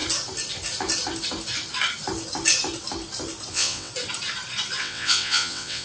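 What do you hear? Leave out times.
Wire balloon whisk clinking and scraping against a stainless steel pan in quick repeated strokes, stirring a thin crème anglaise of milk, sugar and eggs as it heats.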